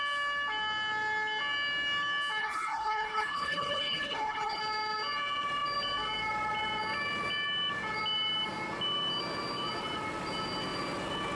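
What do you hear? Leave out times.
Two-tone sirens of several fire engines on an emergency run, overlapping at different pitches, each switching back and forth between a high and a low note.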